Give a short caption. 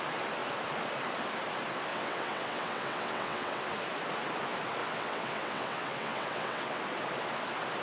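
Mountain river rushing steadily over rapids.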